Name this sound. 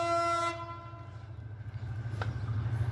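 train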